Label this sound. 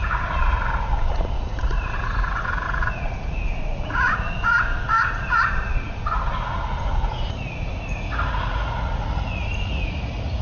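turkey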